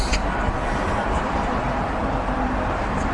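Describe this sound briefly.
Wind buffeting an outdoor microphone.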